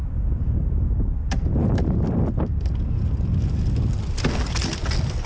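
Wind buffeting a head-mounted microphone, a steady low rumble, with a few sharp clicks about one and a half seconds in and a brighter rustling hiss near the end.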